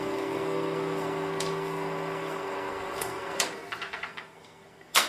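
8 mm film projector running with a steady motor whir and fluttering film clatter. About three seconds in it is switched off and runs down through a short string of clicks, followed by one sharp click near the end.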